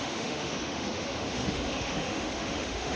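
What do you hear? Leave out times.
Fast-flowing, turbulent Ganges river rushing steadily past.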